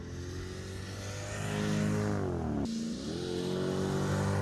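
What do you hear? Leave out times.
Naturally aspirated 5.4-litre V8 of a Mercedes-Benz W210 E55 AMG accelerating hard, heard from inside the cabin.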